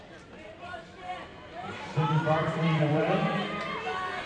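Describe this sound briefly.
Speech.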